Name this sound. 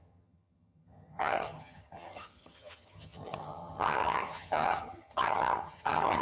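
dog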